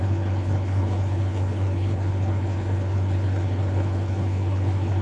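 A steady electrical hum from a running appliance motor: an even low drone with several fainter steady tones above it, unchanging throughout.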